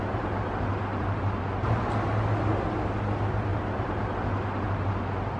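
Steady road traffic noise with a low engine hum running under it.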